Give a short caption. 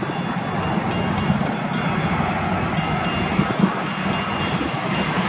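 A standing commuter train hums steadily.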